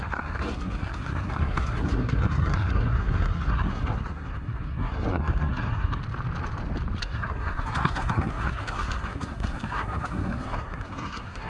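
Electric mountain bike riding fast along a dirt singletrack covered in dry leaves: continuous tyre noise over leaves and dirt, with frequent clicks and rattles from the bike and a steady low rumble of wind on the camera microphone.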